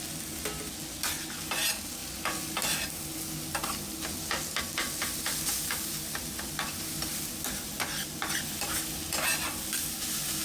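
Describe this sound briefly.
Sliced onions sizzling on a hot flat-top griddle, with a metal spatula scraping and tapping the plate as it turns them.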